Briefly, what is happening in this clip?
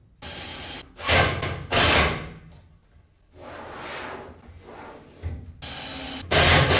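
A series of short, irregular knocks and scrapes as a wooden drawer box and its panels are handled and set down on a workbench, several coming in quick pairs.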